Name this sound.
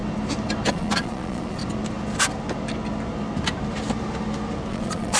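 cordless drill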